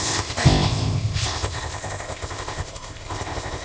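Battle sound from a war-drama soundtrack: a heavy low boom just under a second in, then a continuous rumbling clatter of gunfire and explosions.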